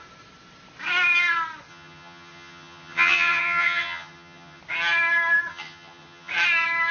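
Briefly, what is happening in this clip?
Cat meowing loudly and repeatedly.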